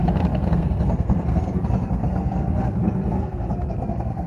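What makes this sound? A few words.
car engine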